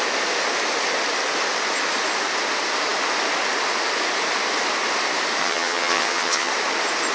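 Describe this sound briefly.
Steady rushing of a mountain stream running over rocks, an even continuous wash of water.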